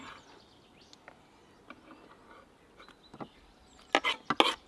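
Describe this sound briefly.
Knife chopping on a wooden cutting board as a raw guinea fowl is cut up, a series of sharp separate strikes spaced irregularly.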